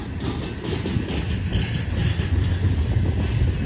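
Loaded coal hopper cars of a freight train rolling past on the rails: a loud, steady, deep rumble of steel wheels on the track, with some higher metallic noise in the middle.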